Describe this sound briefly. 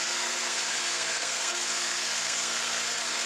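Subaru Outback engine started after a new serpentine belt and idler pulleys are fitted.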